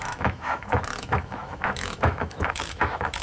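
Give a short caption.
Ratchet wrench clicking as it turns a Motion Pro chain breaker's press screw, pushing a pin out of a motorcycle chain link.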